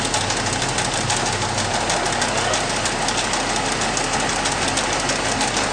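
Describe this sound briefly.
LeBlond 1610 Servo Shift heavy-duty engine lathe running under power, its geared headstock driving the spindle and 15-inch four-jaw chuck: a steady machine noise with a low hum and a higher steady tone.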